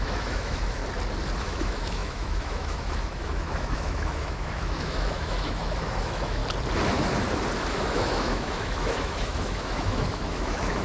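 Sea waves washing and breaking against breakwater rocks, with wind rumbling on the microphone; one surge comes in louder a little past the middle.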